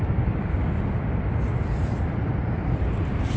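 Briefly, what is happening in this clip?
Muddy fingers rubbing soil off a small dug metal disc.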